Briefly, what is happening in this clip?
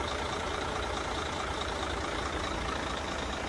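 Mercedes-Benz Actros 2641 tipper truck's V6 diesel engine running steadily while driving the hydraulics that raise the Meiller tipper body on its ram.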